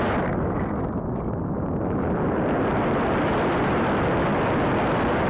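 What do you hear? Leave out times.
Loud, steady wind rush over the onboard camera microphone of an RC glider in flight.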